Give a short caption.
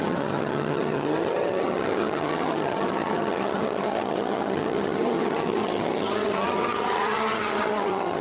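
Several midget race car engines running at racing speed. Their overlapping tones keep rising and falling as the cars accelerate out of the corners and lift into them, with louder rising sweeps as cars pass close.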